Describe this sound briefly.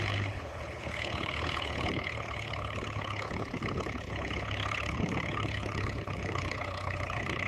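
Farmall tractor engine running steadily under load while pulling a disc harrow, a low even drone.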